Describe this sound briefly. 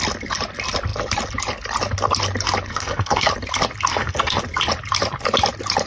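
Dog lapping water from a stainless steel bowl: quick, steady, repeated wet laps and splashes of the tongue against the water and the metal bowl.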